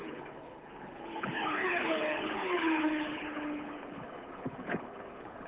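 Formula One racing engines passing a trackside microphone at speed, the loudest car's note falling steeply in pitch about a second in as it goes by.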